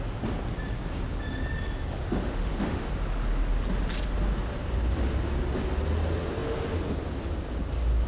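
City street ambience: a steady low rumble of traffic, with a vehicle engine note slowly rising and falling from about five seconds in. A few short high chirps sound in the first two seconds.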